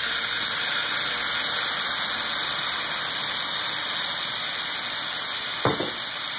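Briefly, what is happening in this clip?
Teriyaki sauce sizzling and bubbling hard in a hot electric skillet around pan-fried chicken thighs, the hiss easing off gradually. A few light knocks come in.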